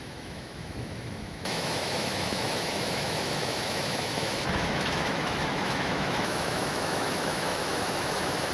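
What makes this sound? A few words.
rain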